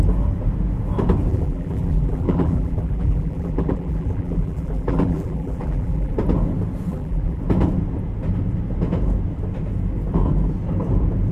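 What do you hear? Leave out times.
JR Kyushu 817 series electric train, motor car KuMoHa 817-1009, running along the line, heard from on board.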